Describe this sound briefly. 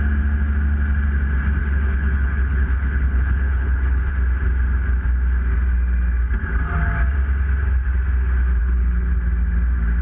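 Triumph Tiger Explorer 1200's three-cylinder engine running on the move, under heavy wind rumble on the microphone.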